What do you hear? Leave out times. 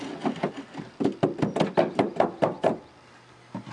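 Greensand mould being broken out of a wooden flask: the packed sand scrapes, crumbles and pours away in several long rushes, broken by many knocks of wood against wood.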